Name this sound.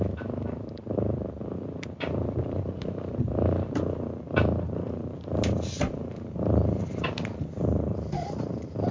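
kitten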